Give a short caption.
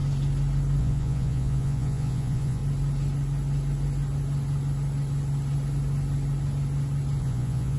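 Single-deck Alexander Dennis Enviro200 bus's diesel engine idling at a standstill, heard from inside the saloon as a steady low hum that does not change.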